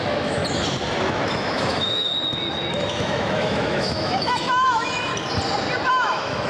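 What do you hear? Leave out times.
Youth basketball game sounds in an echoing gym: a ball bouncing on the hardwood court and sneakers squeaking sharply several times, with children's and spectators' voices underneath.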